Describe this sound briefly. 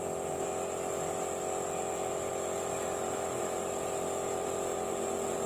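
A motor running steadily with a droning hum, its tone shifting a few times, with a constant high whine over it.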